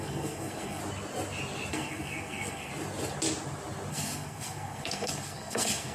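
Chalk tapping and scratching on a chalkboard as a line of words is written, with a few sharper knocks near the end, over a low steady hum.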